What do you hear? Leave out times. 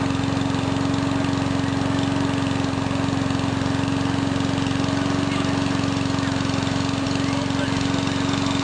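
A steady motor drone with a strong constant hum, unchanging in pitch and loudness throughout.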